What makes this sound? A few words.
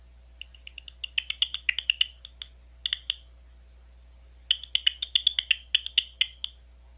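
bat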